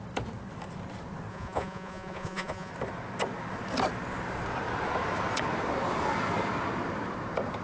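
Sharp, scattered clicks of a thin metal pick and screwdriver prodding at the window winder handle's hidden circlip and plastic trim of a van door, about six in all. Beneath them a steady background rumble swells in the middle and fades near the end.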